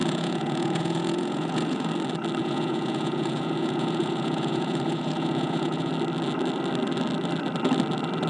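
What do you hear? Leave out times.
Motorcycle engine running steadily, heard from on the bike, with a constant hum that barely changes in pitch or level.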